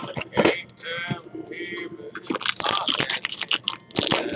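Foil wrapper of a trading-card pack being torn open by hand. A few light clicks come first, then a dense crackle of tearing and crinkling foil fills the last two seconds or so.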